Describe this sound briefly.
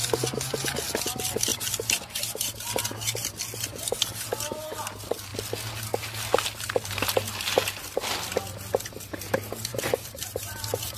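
A steel knife blade scraped back and forth across a wet red clay brick used as a whetstone, in quick rasping strokes, as the edge is honed.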